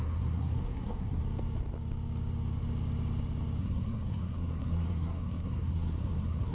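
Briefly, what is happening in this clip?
Harley-Davidson V-twin touring motorcycle cruising steadily at road speed, its engine note mixed with wind rush. An oncoming truck passes in the first moment, with a brief falling tone as it goes by.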